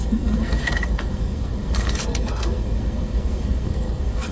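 Car engine idling, a steady low rumble heard inside the cabin, with a few light clicks and rattles of small objects being handled.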